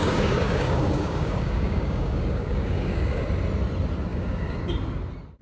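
Steady, loud rumbling noise with a deep low end, cutting off abruptly near the end.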